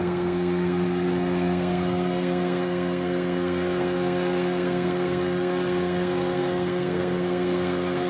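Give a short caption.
A 15 hp outboard motor running steadily at constant speed, pushing a small speedboat along.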